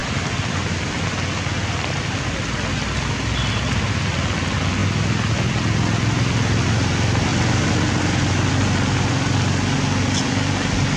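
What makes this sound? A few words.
rain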